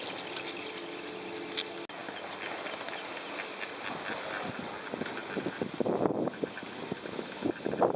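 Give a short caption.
Four-seater chairlift ride: wind buffeting the microphone over the steady running noise of the lift.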